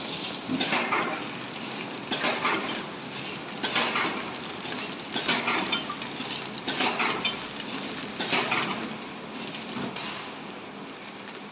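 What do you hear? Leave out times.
Horizontal flow wrap packaging machine running.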